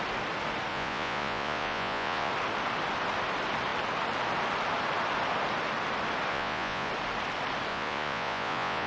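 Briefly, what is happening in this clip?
Rain falling steadily with wind, an even hiss that swells slightly now and then.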